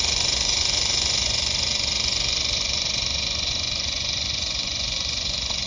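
MSM Clyde 4cc twin-cylinder oscillating model steam engine running fast with its steam valve fully open, hardly audible: a quick, even beat under a steady hiss.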